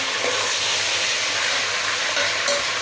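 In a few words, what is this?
frying chicken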